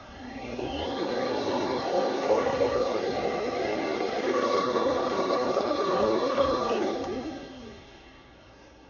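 Upright vacuum cleaner switched on: its motor spins up over about a second, runs steadily for about five seconds, then is switched off and winds down.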